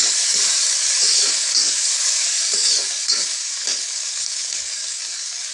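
Sliced onion and garlic sizzling in hot oil in a kadhai while a steel spoon stirs them, scraping and knocking against the pan now and then. The sizzle slowly fades toward the end.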